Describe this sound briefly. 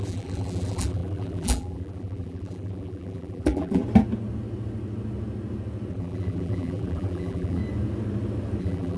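Steady low hum of a kitchen appliance, with a few sharp clicks and knocks from handling things on the counter.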